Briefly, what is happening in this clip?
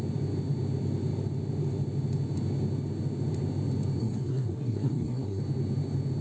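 Cabin noise of an ATR 72-600 turboprop in descent, heard from a seat beside the engine: the propeller and engine give a loud, steady, deep drone.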